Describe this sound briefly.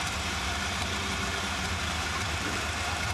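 StuG III assault gun's engine running steadily at low revs as the tracked vehicle slowly turns in place.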